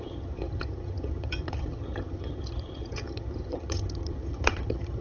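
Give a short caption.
Close-miked chewing of grilled sausage, with scattered wet mouth clicks and small crunches, over a steady low hum.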